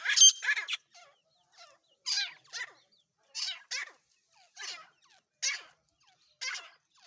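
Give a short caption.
Caged grey francolins calling.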